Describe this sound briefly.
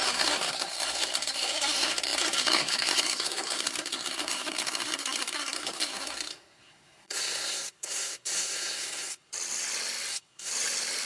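Gouge cutting a spinning walnut blank on a wood lathe.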